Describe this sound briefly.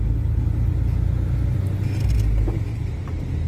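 Steady low rumble of a car driving on a wet road, engine and tyre noise heard from inside the cabin, with a few light clicks.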